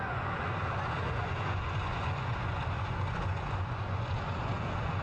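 Deep, steady rumble of the Las Vegas volcano show as its fire eruption dies down, with a short chirp right at the start.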